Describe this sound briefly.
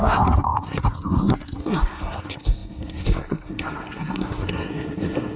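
Sea water churning and bubbling around a submerged GoPro, muffled, with many knocks against the camera housing.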